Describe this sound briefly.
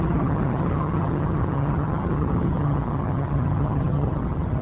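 Thunderstorm with passing cars: low thunder rumbles swell and fade a couple of times over a steady hiss, with the sound of vehicles going by.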